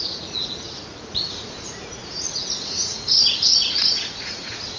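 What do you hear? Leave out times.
A chorus of small birds chirping and singing, several at once, in quick, high, overlapping calls that come in clusters with short gaps.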